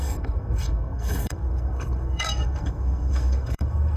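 A person slurping noodles, with short bursts of slurping near the start and again about a second in, then chewing, over a steady low rumble.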